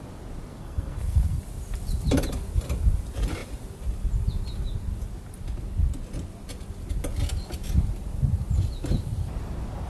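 Scattered light clicks and knocks of hand work on a metal-framed casement window and its handle, with a few short bird chirps.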